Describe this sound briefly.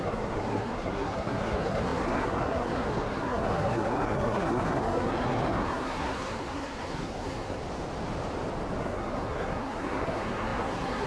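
Sea waves breaking and washing on a sandy shore.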